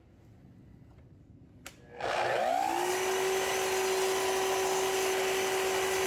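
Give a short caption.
Festool Kapex KS 120 EB sliding miter saw making a light trim cut in softwood.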